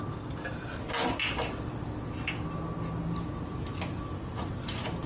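A few small clicks and taps of a wire and tool being worked by hand into a tight spot on a motorcycle, three close together about a second in and a fainter one a second later, over a faint steady hum.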